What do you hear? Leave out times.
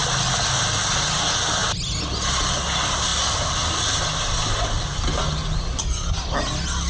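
Water poured into a hot steel wok of dry-roasted moong dal, hissing loudly as it turns to steam.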